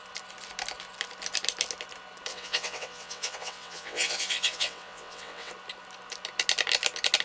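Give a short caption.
Rapid runs of small clicks and scratches from hand work on a dirty Stihl MS271 chainsaw as its parts are cleaned.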